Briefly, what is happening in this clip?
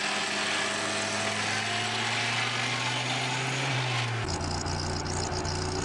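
Circular sawmill running: the electric motor and spinning saw blade hum steadily, changing abruptly a few times.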